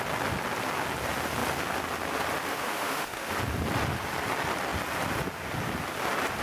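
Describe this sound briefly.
Heavy, steady rain pouring down in a torrential downpour, with wind rumbling on the microphone.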